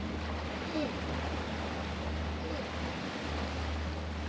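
Twin outboard motors running under way, with a steady low hum, water rushing in the wake and wind on the microphone.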